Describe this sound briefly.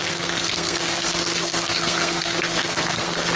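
Catfish pieces deep-frying in a pot of hot oil: a steady sizzle with constant crackling and popping over a faint low hum.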